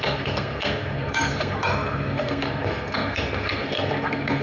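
Metal spoon stirring in a glass bowl, clinking and scraping against the glass in quick, irregular ticks, dissolving sugar and milk powder in hot water. A faint steady hum lies underneath.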